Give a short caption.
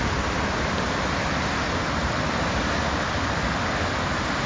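Ocean surf breaking on a sandy beach.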